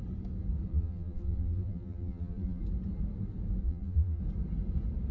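Steady low rumble in the cabin of an Airbus A320neo as it rolls along the runway after landing: engine noise and the tyres rumbling on the pavement.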